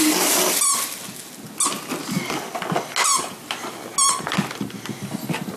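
A dog's squeaky toy squeaking in short, separate squeezes, about five times at irregular intervals, as the dogs bite and play with it.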